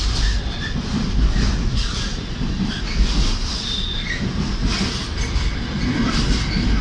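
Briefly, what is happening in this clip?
Container wagons of a freight train passing close by: a steady heavy rumble with wheels clacking over rail joints and a few brief high wheel squeals.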